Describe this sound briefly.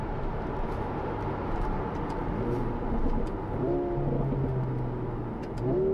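Mercedes-AMG CLA 35's turbocharged 2.0-litre four-cylinder in Sport Plus with the exhaust valves open, heard from inside the cabin while driving. The engine note climbs and drops back again and again as the car accelerates and changes gear, with steady cruising stretches between.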